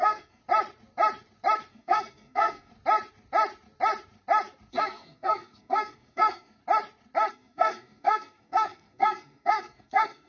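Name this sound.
dog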